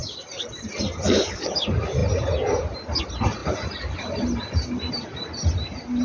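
Small birds chirping and calling, many short high notes repeated, over a low rumble.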